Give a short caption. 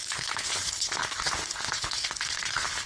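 Dry cane and grass burning close by: dense, irregular crackling and popping of the burning stalks over a steady hiss of flame.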